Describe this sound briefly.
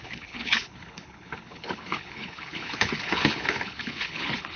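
Wet net crab traps being handled over a plastic crate and hauled up from the water by hand: rustling netting, small clicks and knocks, and water dripping and splashing.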